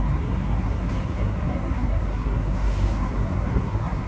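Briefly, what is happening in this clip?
A tugboat's engines running with a steady low rumble while it manoeuvres, swelling and easing gently as power changes. A faint steady whine runs through it.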